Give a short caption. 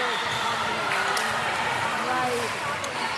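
Busy gymnasium ambience: many overlapping voices chattering and calling out, with volleyballs thumping on the hard floor and being struck, echoing in the large hall.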